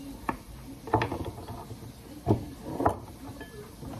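Knife cutting an English cucumber on a wooden cutting board, with cucumber slices being put into a glass bowl: a handful of separate sharp knocks, unevenly spaced.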